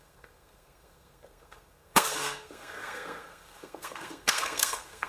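Stoeger RX20 S2 air rifle firing a shot: a single sharp crack about two seconds in with a brief ringing tail, followed about two seconds later by a second loud mechanical clack with a short rattle.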